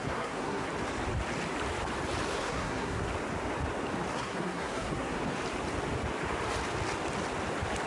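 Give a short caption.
Shallow surf washing over a pebble beach, a steady rush of water with wind buffeting the microphone.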